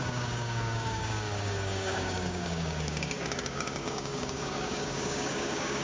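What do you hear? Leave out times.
Gas Go-ped scooters' small two-stroke engines running while ridden, the pitch rising and falling again and again as the throttle is opened and eased off.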